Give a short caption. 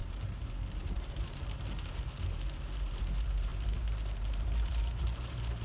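Car interior noise while driving in rain: a steady low rumble of engine and tyres on the wet road, with rain hitting the windshield.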